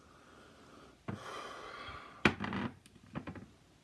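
A man's long, noisy breath through the nose, lasting about a second, followed by a single sharp knock and a couple of light taps, as of glassware being handled.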